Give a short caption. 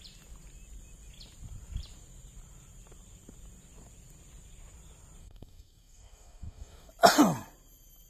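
Outdoor swamp-pond ambience: a steady high-pitched insect drone, scattered short chirps and a low wind rumble.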